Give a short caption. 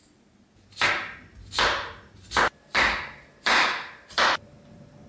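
Chef's knife slicing carrots into thin strips on a wooden cutting board: six cuts, each a sharp hit on the board that trails off briefly, with a few faint knocks after them.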